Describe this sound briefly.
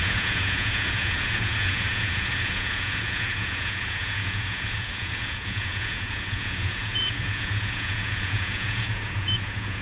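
Steady wind rush over an action camera's microphone, with a Honda Dazzler's single-cylinder engine running evenly underneath as the motorcycle cruises along an open road.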